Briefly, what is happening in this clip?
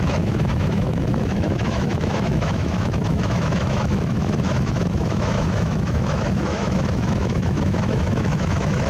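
Wind buffeting the microphone: a loud, steady low rumble with a hiss above it that never lets up.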